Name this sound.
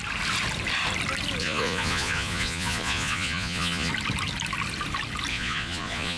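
creek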